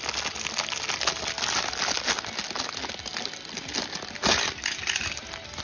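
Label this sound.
plastic bag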